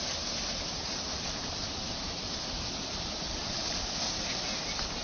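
Public fountain running: water jets spouting and splashing back into the basin, with water spilling over low cascade walls, a steady rushing splash.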